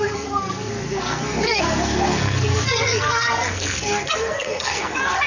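Several children talking and calling out over one another, with a high rising cry about one and a half seconds in.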